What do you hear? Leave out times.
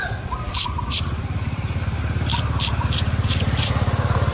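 Straight razor scraping through short stubble on the chin and neck in short, crisp strokes.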